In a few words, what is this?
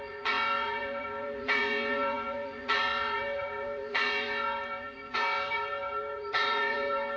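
church bell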